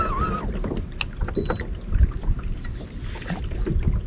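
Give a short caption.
A bass boat sits on open water with a steady low hum and water lapping at the hull.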